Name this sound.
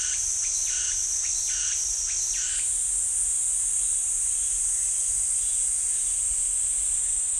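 cicada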